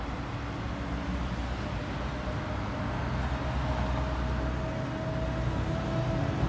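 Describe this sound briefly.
Road traffic on a busy multi-lane city street: cars, vans and buses passing with steady engine and tyre noise.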